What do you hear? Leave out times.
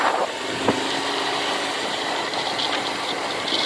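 Motorcycle engine running steadily while riding along a road, with wind rushing over the microphone.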